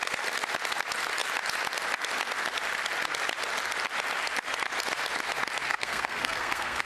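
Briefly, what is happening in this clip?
Audience applauding.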